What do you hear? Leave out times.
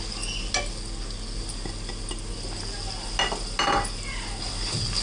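Tomato masala and freshly added ground spices frying in hot oil in a pan with a steady sizzle while a spatula stirs them.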